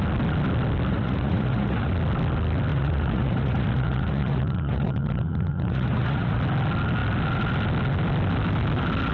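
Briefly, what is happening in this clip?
Motorcycle riding at road speed, heard from the moving bike.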